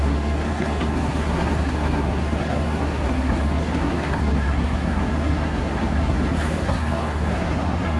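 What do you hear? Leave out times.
Diesel engines of heavy construction machinery running steadily.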